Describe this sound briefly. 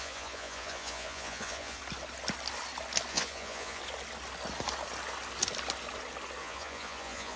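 A potato rake tearing into a beaver dam of mud and packed reeds.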